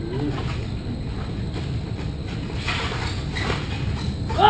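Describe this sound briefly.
People's voices, mostly faint.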